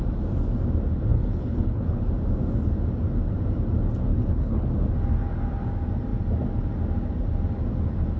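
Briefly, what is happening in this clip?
A car travelling at expressway speed: steady tyre and road rumble with engine drone, unbroken throughout.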